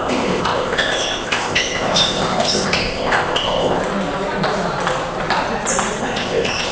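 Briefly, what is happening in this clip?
Table tennis balls clicking off bats and tables from several rallies going on at once, irregular and overlapping, over a background of voices.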